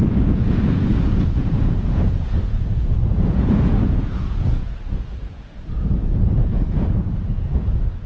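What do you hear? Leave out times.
Wind gusting across the microphone: a low, rumbling buffeting that swells and drops.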